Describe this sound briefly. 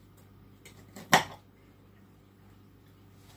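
Metal knife and fork clinking and scraping against a plate while cutting food, a scattered series of short clicks and knocks.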